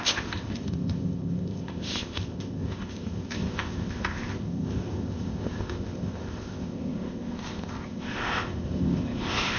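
Crushed lump charcoal shaken out of a cloth bag into a plastic bucket: scattered small clicks of falling pieces and rustling of the fabric, over a steady low hum.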